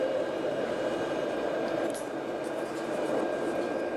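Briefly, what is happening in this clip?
Alstom Citadis tram running on street track, heard from inside near the front: a steady rumble of wheels on rail under the whine of the electric traction motors.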